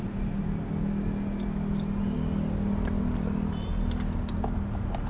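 Toyota Rush's four-cylinder engine idling, heard from inside the cabin as a steady low hum. A few light clicks and rattles sound over it through the middle of the stretch.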